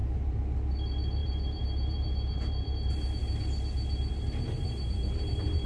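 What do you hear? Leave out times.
City bus engine rumbling steadily, heard from inside the cabin, with bursts of compressed-air hiss.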